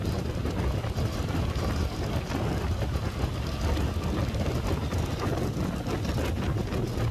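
Yamaha MT-09 motorcycle's inline-three engine running at a steady cruising speed, mixed with wind rushing over the helmet camera's microphone. The sound stays steady, with no revs rising or falling.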